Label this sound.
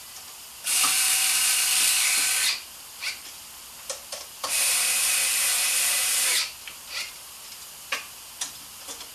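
drill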